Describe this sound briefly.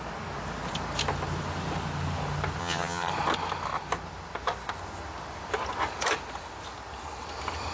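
Plastic dash trim bezel around a Chevy Tahoe's instrument cluster being pried and worked free with a screwdriver and hands: scattered plastic clicks and knocks over a steady low hum.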